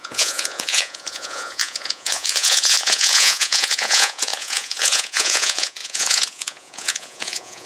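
Foil trading-card pack wrapper being torn open and crinkled: a run of irregular crackles and rustles, densest in the middle.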